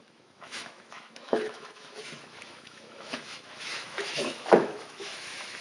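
Husky puppies scuffling over a plush toy in tug of war, with two brief puppy yips, one about one and a half seconds in and a louder one about four and a half seconds in.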